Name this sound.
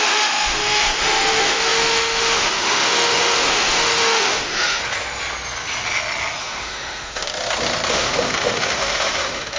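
power tool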